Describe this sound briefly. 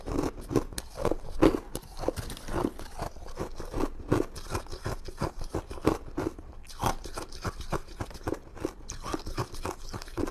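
Crunching and chewing of freezer frost ice mixed with buckwheat, a dense, unbroken run of crisp crunches as each mouthful is bitten and ground.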